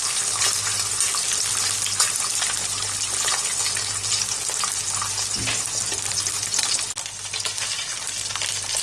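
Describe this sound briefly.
An egg frying sunny side up in hot cooking oil in a frying pan: a steady, dense sizzle full of small pops and spits.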